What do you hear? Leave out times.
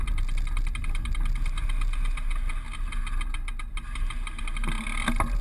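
Wind buffeting an action camera's microphone.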